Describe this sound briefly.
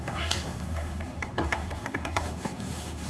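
A cloth wiping and rubbing dust off a ceiling fan.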